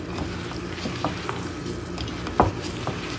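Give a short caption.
A hand mixing and rubbing crumbly ghee-and-flour dough with chopped almonds in a glass bowl: faint rustling and squishing, with a few light knocks against the glass.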